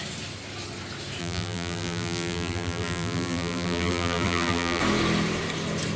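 A steady low hum with hiss, joined by a motor-vehicle-like sound that swells to a peak about four and a half seconds in and then fades away, like a vehicle passing by.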